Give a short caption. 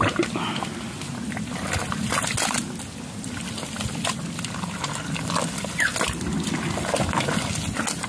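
Thick wet mud squelching under a hand and arm digging deep into a mud hole, with irregular sharp sucking pops and clicks as the mud is worked.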